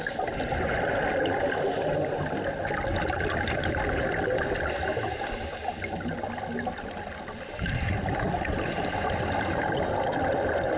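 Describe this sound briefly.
Scuba divers' exhaled bubbles and regulator breathing heard underwater.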